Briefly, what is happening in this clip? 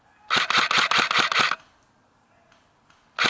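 Airsoft electric rifle (AEG), a Nuprol Jackal Alpha, firing full-auto in about eight short bursts of rapid clicking shots, separated by pauses.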